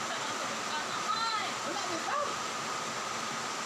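A steady rushing hiss with a faint constant whine, with brief faint voices about a second in and again near two seconds.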